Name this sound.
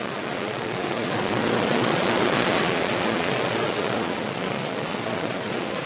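ocean waves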